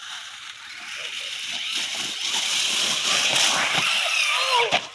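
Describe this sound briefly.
ZD Racing ZMT10 electric RC monster truck driving over grass and dry leaves.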